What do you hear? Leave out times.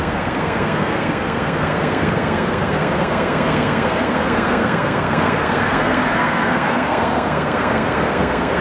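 Steady road traffic noise, continuous and even, with faint rising and falling whines at times, mixed with a slow-moving steam-hauled train.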